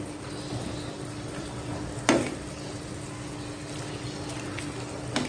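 Watery chicken curry simmering in a frying pan while a wooden spatula stirs it. Two sharp knocks of the spatula on the pan come about two and a half seconds in and near the end, over a steady low hum.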